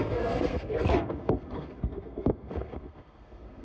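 Flat cardboard pizza boxes and sheets being handled on a stainless steel counter. A rubbing, scraping rush comes about the first second, then several sharp knocks are spread through the rest.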